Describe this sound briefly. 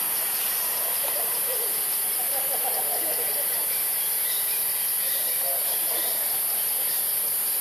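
Steady high-pitched drone of forest insects, with faint wavering calls coming and going underneath.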